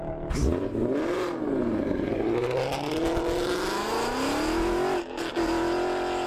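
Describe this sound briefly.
Cars driven hard away one after another, starting with a silver Subaru Forester. The engines rev up through the gears, the pitch climbing and dropping back at each shift.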